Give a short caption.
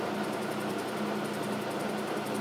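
Logan metal lathe starting up and running steadily.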